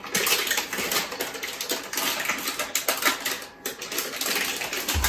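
Electric hob heating a pan, making a dense crackling and ticking noise, with a low thump near the end.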